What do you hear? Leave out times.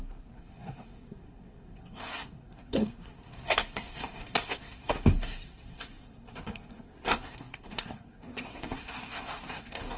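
Trading card boxes and packs being opened by hand: irregular tearing and crinkling of wrappers and cardboard.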